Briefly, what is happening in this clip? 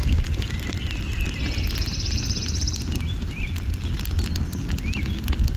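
Burning welcome mat crackling, with many sharp snaps and pops scattered throughout over a steady low rumble of the flames.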